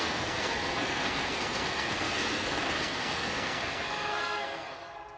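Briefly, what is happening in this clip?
A long freight of covered hopper cars rolling past, its wheels making a steady loud rolling noise on the rail.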